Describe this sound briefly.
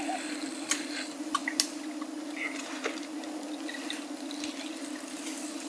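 African savanna elephants feeding.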